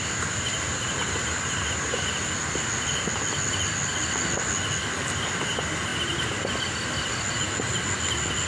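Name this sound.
cricket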